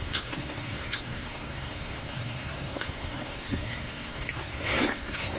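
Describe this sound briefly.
A steady high-pitched insect drone from crickets or cicadas, with irregular sharp clicks and crunches of someone biting and chewing a crispy fried chicken drumstick.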